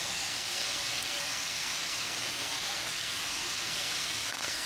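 French fries deep-frying in a pot of hot oil: a steady sizzle like rain, jumping louder just before the end.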